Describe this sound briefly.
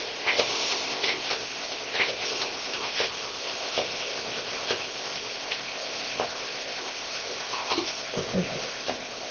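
Circular sock-knitting machines running: a steady, dense hiss-like clatter of the needles.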